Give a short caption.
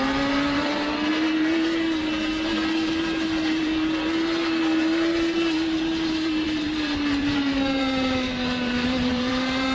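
Sport motorcycle's engine at racing speed, heard from onboard.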